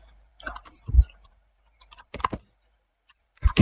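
Computer mouse clicks, a few short sparse clicks in four small groups, one with a soft low knock about a second in.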